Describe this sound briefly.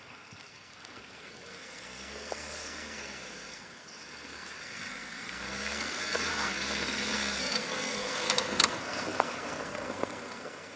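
Ford Escort diesel van's engine revving hard as it drives through snow.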